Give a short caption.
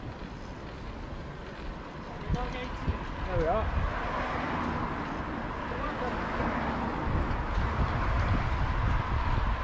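Wind noise on the microphone of a camera on a moving bicycle, with road traffic swelling and fading as it passes a few times.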